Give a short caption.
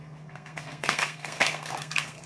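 Hands handling food and its wrapping at a kitchen counter.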